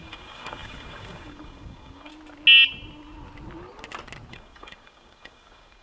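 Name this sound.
beep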